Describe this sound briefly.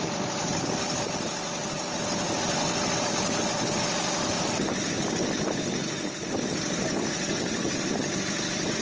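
Boat engine running steadily under way, with water rushing along the wooden hull.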